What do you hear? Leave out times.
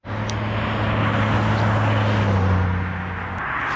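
Road traffic passing.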